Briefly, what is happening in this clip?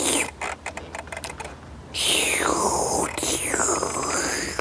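A person making breathy, whooshing vacuum-cleaner noises with the mouth for the Noo-Noo toy vacuum as it 'cleans up', in two long sweeps, with light clicks of the plastic toy being handled between them.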